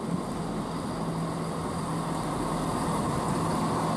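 ScotRail Class 170 Turbostar diesel multiple unit moving through the station, its underfloor diesel engines running with a steady low hum and a rising rush of engine and wheel noise, growing louder toward the end.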